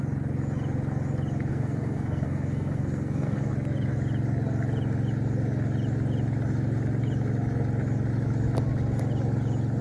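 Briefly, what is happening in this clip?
Steady, unchanging drone of an engine running at constant speed, with faint short high chirps repeating at a regular pace above it.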